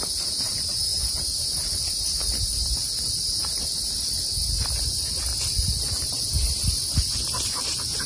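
Steady, high-pitched insect chorus buzzing without a break, with soft footsteps on a sandy dirt track and low rumble underneath.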